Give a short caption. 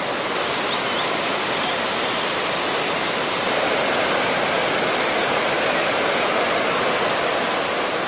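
Steady rush of white water from a monsoon-swollen waterfall and rocky cascade.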